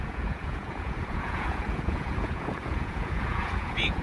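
Steady rumble and wind rush of a moving pickup truck heard from inside the cab: engine, tyre and wind noise at road speed, heaviest in the low end.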